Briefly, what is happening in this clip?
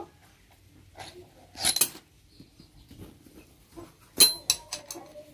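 Irregular metallic clinks and taps, some with a brief ring, as steel parts and hand tools are handled on a tractor differential case and crown wheel.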